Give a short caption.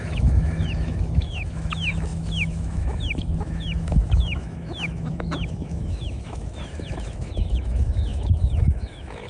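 Gamefowl chickens clucking.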